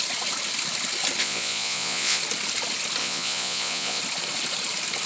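Small rock waterfall running low, a thin stream of water trickling and splashing over stone ledges: a steady hiss with faint scattered droplet splashes.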